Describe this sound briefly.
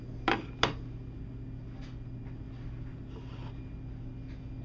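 Kvarts DRGB-01 Geiger-counter dosimeter clicking over low steady hum.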